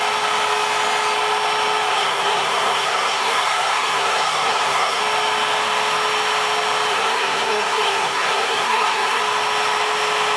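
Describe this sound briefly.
ShapeOko CNC mill's router spindle running steadily with a high whine as its bit cuts through MDF, with a vacuum drawing the sawdust off through the hose.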